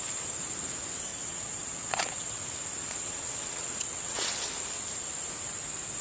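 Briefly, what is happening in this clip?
Steady high insect drone with scattered sharp clicks and knocks.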